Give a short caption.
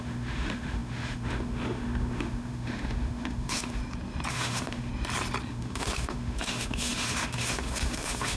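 Plastic spoon scraping and pressing through baked cornstarch chunks and loose powder in a glass bowl, giving clusters of fine crunching and crackling.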